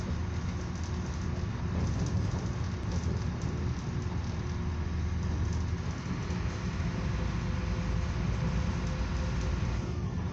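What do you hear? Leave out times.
Steady rumble of a moving passenger train, heard from inside the carriage: the wheels running on the track and the car body rattling, heaviest in the deep bass.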